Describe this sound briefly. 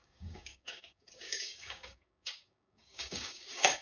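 Handling noises: a cloth dust sheet rustling, with light clicks and knocks as a cordless drill is set down and a pine frame is lifted.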